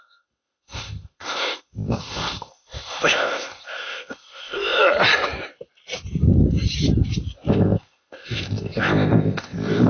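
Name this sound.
breathing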